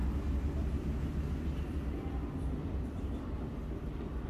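The Star Ferry's engines running: a steady low rumble.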